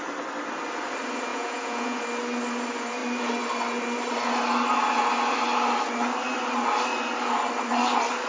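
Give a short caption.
Countertop blender motor running steadily, blending thick cream with a little milk into homemade cream.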